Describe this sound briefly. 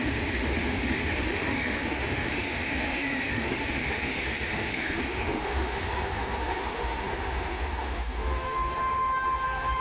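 Shatabdi Express train's horn sounding in two long chords.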